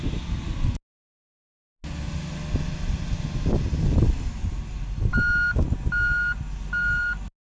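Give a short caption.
Hitachi ZW220 wheel loader's diesel engine working under load as the bucket is pushed into a coal pile.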